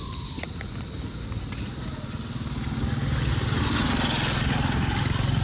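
Motorcycle engine running, growing louder to a peak about four and a half seconds in and then easing slightly.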